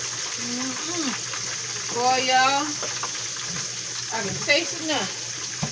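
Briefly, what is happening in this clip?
Cornmeal-breaded catfish and green tomato slices frying in hot grease in two pans, a steady sizzle that eases a little over the half-minute.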